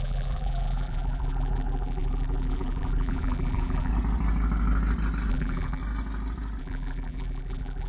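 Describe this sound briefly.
Air-cooled 1,848 cc stroker VW flat-four with Weber carburetors and Cherry Bomb exhaust idling steadily.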